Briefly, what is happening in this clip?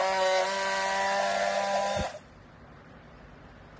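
Battery-powered handheld plastic-strap strapping tool working a bale strap: short spurts of motor whine as it tensions the strap.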